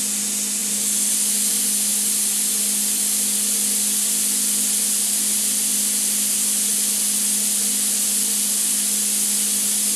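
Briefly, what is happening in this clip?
Iwata Eclipse airbrush triggered wide open on compressed air.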